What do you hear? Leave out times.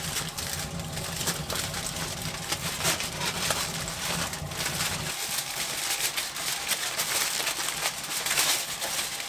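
Aluminium foil crinkling and rustling as sweet potatoes are wrapped.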